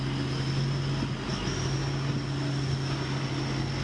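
Heavy diesel engine of a loaded dump truck running steadily under load as the truck crawls through deep mud, with a thin, steady high tone above it.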